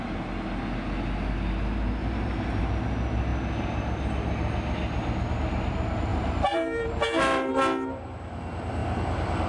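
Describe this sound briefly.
A train running by with a steady rumble.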